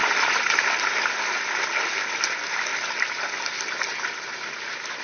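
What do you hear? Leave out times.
Hot oil in a propane turkey fryer pot sizzling and bubbling hard around a whole turkey just lowered into it, with scattered crackling pops. The sizzle slowly dies down as the oil settles.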